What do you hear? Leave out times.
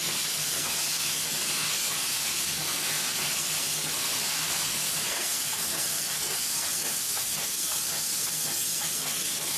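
Mazak Optiplex 3015 fiber laser cutting thin stainless steel with high-pressure nitrogen assist gas.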